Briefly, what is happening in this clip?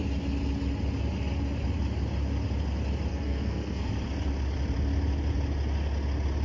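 A steady, loud, low engine-like rumble from heavy machinery.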